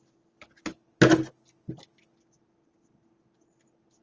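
Hands handling a trading card and a clear plastic top loader: a few light clicks, taps and rustles, with one louder knock about a second in.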